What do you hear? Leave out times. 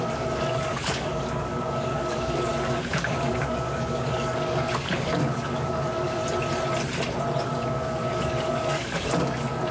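Electrolux 17 kg top-load washing machine filling with water while agitating a full load: water pouring and swishing over a steady machine hum.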